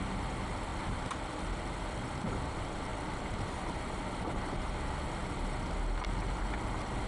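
Car engine idling with steady cabin noise, heard from inside the car through a dashcam microphone, with two sharp clicks, about a second in and about six seconds in.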